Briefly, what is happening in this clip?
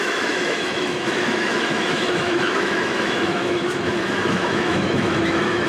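Loaded freight train of tank cars and covered hoppers rolling past at about 25 mph, wheels clicking over the rail joints with a steady squeal from the wheels.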